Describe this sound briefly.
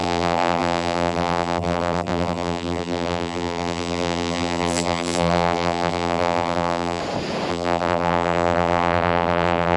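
Steady rush of wind and road noise at speed, heavy on the microphone. A faint whine rises in pitch a few times.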